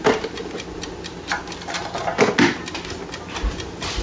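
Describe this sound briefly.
Scattered light clicks and knocks of kitchen things being handled and set down.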